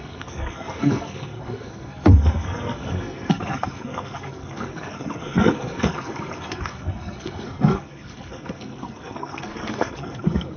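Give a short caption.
Paddle strokes of a sea kayak moving through calm water.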